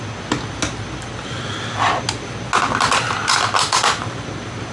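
Hard plastic clicks and clacks from handling small plastic toy pieces: two single clicks, then a quick flurry of about ten clicks past the middle, and one more near the end.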